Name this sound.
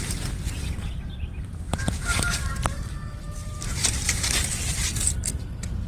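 leaves rustling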